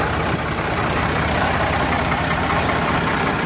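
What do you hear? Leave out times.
Rough-terrain forklift's engine running steadily while it carries a pickup bed.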